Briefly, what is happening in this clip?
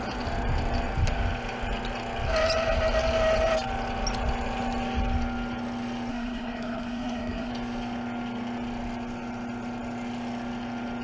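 Small 8 x 12 metal lathe running steadily with a constant motor hum.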